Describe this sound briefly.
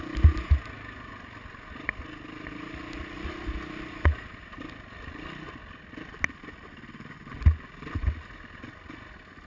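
Dirt bike engine running along a rough trail, its pitch rising and falling with the throttle. Repeated sharp knocks and clatter come as the bike hits bumps and roots.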